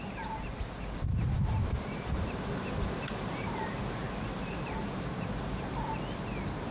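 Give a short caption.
Wild birds calling over quiet outdoor ambience.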